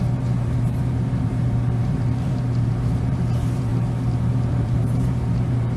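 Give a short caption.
A steady low hum that holds level throughout, with a few faint scattered clicks.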